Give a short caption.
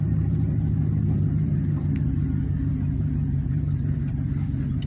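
Car engine running with a low, steady hum, heard from inside the car's cabin.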